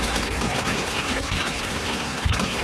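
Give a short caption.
Water running and trickling into a pool in a steady splashing hiss.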